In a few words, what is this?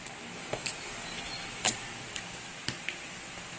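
handling noise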